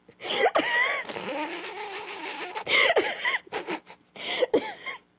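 A person laughing hard in several high-pitched, breathy bursts with short gaps between them, trailing off near the end.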